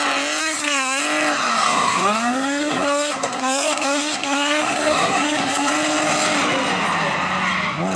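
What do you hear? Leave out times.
BMW E46 3 Series drift car's engine held at high revs while sliding sideways, its pitch dipping several times and climbing back, over continuous tyre squeal as the rear tyres spin and smoke.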